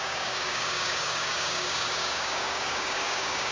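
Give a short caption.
Liebherr R964 demolition excavator's diesel engine running steadily under load, with repeated crashes and crunching of concrete and masonry as the long-reach stick breaks into the building.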